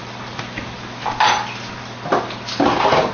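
Kitchen dishes and utensils clattering: a handful of separate knocks and clinks, starting about a second in.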